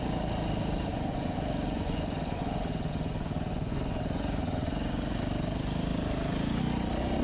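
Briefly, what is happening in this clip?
A vehicle's engine running under way, heard from on board. It holds a steady pitch.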